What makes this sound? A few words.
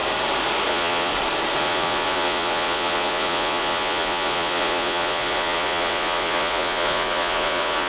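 cooling fan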